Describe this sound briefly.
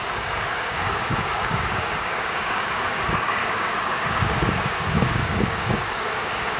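Distant freight train hauled by a class E94 electric locomotive running by.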